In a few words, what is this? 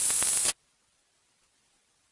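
static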